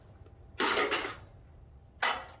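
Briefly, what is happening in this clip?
Sharp clacks and snaps of scrap microwave oven parts being handled, broken apart and set down on concrete: about six separate hits.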